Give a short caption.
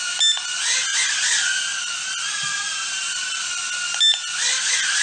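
FuryBee F36 mini quadcopter flying, its small motors and propellers giving a high whine that wavers in pitch as the throttle changes.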